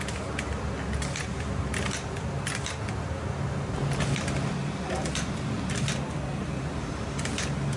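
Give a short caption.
Lever-operated manual French fry cutter pressing whole potatoes through its metal grid blade.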